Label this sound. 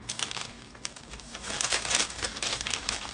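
crinkling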